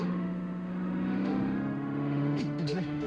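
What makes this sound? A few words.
car engine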